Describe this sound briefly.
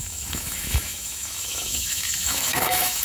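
Dry brush and twigs rustling and crackling as a rusty metal cylinder with a coil spring attached is moved out of the undergrowth.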